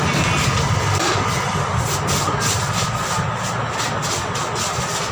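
Tyre being handled on a tyre-changing machine: faint rubbing over a steady low hum, with one sharp click about half a second in.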